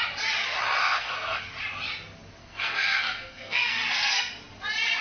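A flock of macaws squawking: a run of harsh, raspy calls, about one a second.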